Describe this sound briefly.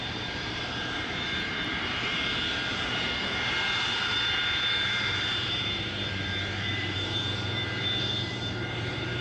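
Boeing 727-200 freighter's three rear-mounted Pratt & Whitney JT8D turbofans at taxi power: a steady jet roar with a high whine of several held tones over a low hum.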